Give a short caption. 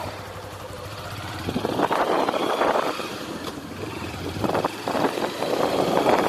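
Motorcycle engine heard from the rider's seat: it slows and idles quietly and steadily while stopped.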